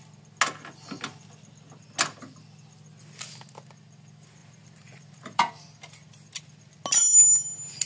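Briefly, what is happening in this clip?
Metal hand tools clinking and clanking as a socket on a long breaker bar is handled and fitted to a 19 mm suspension bolt. There are several separate sharp clinks, some ringing briefly.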